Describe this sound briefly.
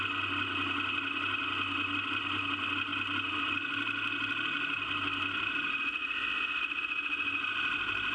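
Motorcycle engine running at a steady, unchanging pitch, picked up close by a camera mounted low on the bike.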